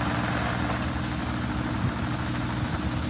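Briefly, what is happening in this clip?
Takeuchi TB216 mini excavator's diesel engine running steadily while the machine slews and moves.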